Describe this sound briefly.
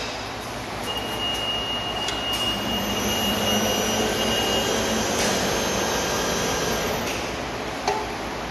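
ERBEND MFAS 3230 CNC servo folder running a fold cycle.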